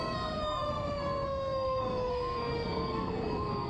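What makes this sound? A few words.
siren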